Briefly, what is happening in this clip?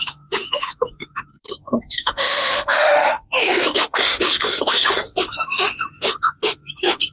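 A person slurping and chewing spicy soup noodles close to the microphone.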